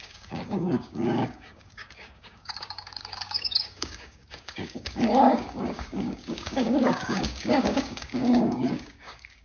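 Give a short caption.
Scottish terrier puppy play-growling in several bursts while worrying a toy mouse.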